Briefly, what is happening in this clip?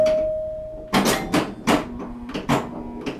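1974 Williams Skylab electromechanical pinball machine in play: bursts of sharp mechanical clacking from its bumpers, flippers, relays and score reels, with chime bells ringing as points score.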